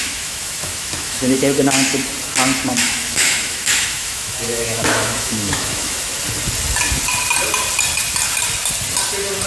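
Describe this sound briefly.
Food frying in a wok with a steady sizzling hiss, and a knife knocking against a ceramic plate several times as vegetables are sliced on it.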